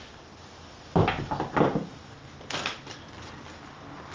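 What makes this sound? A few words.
tool handling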